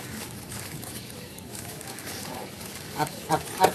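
Newspaper rustling and crinkling softly as it is folded by hand, then a voice breaking in with short, pitched sounds about three seconds in.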